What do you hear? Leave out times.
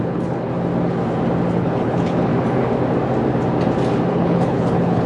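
Steady background hum and rush of room noise, slowly getting louder, with a few faint rustles as Bible pages are turned.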